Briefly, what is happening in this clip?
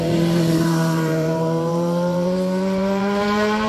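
Sport motorcycle engine passing through a hairpin bend: the engine note holds fairly steady.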